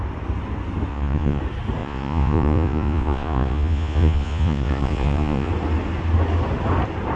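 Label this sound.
engine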